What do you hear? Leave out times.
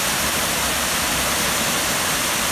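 Nunobiki waterfall rushing steadily, an even hiss of falling water with no change.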